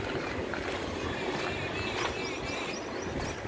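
Wind rumbling on the microphone over a steady outdoor background noise, with a few faint high chirps in the second half.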